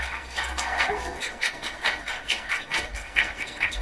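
Audience applauding, a steady run of clapping.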